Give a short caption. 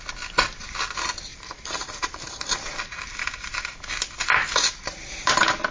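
Small screwdriver scraping and prying at the cement and ceramic body of a 10-watt wirewound power resistor, a gritty scratching broken by a few sharp clicks.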